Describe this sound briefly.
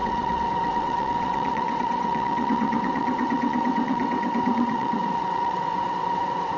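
Moore jig borer's spindle running at speed with a steady whine, having just spun up.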